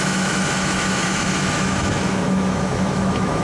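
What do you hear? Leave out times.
Comeng electric multiple unit train pulling in and standing at a platform, with a steady hum from the train.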